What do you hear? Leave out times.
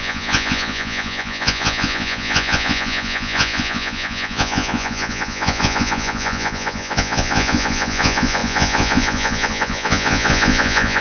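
A 1933 Lidan 5 hp single-cylinder hot-bulb (semi-diesel) marine engine running steadily, with an even rhythm of sharp knocks from its firing strokes.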